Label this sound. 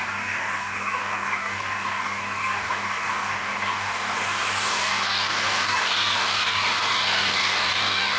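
model train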